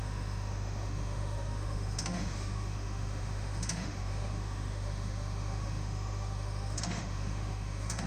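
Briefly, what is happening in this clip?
JCB 3DX backhoe loader's diesel engine running steadily under load while the backhoe digs, with a handful of short metallic clanks and knocks from the working arm and bucket.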